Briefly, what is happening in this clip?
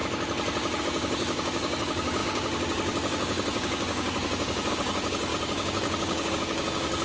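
Engine and pump of a road tack-coat sprayer running steadily with a high hiss, while bitumen is sprayed from a hose onto the road.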